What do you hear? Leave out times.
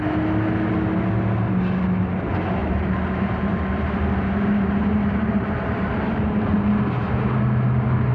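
An open Land Rover's engine running hard under load.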